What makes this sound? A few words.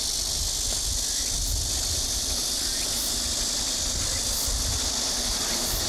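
cicadas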